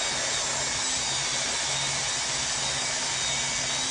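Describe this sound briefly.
Portable band saw cutting a metal bar held in a vise. After some clattering and clicks as the work is set up.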